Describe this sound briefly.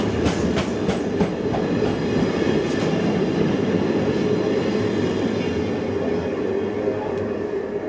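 Container wagons of an intermodal freight train rolling past close by, their wheels clicking over the rail joints over a steady ringing tone.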